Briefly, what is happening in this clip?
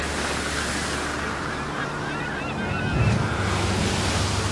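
Shore ambience of surf washing in slow swells.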